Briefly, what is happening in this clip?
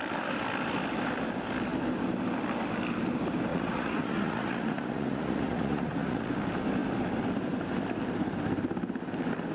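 Mi-8-family twin-turbine military helicopter flying low overhead: a loud, steady sound of main rotor and turbines.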